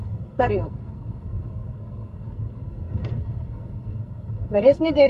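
Tata Tigor's three-cylinder engine running steadily with a low rumble, heard inside the cabin. A single sharp click comes about three seconds in.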